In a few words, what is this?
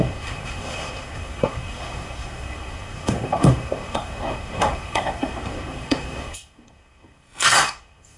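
nail gun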